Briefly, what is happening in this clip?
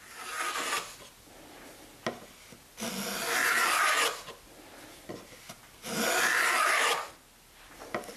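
Wooden molding plane cutting along the long grain of a board.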